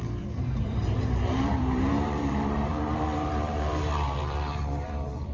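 Four-wheeler (ATV) engine at full throttle through deep mud, its pitch wavering up and down as the tyres churn, easing off near the end.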